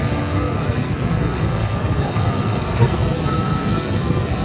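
Wind buffeting the microphone: a steady, unpitched low rumble, with a brief click about three seconds in.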